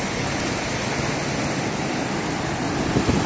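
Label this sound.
surf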